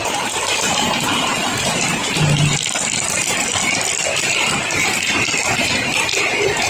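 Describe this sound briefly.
Steady rain falling on trees and leaves: an even hiss with many small ticks of drops.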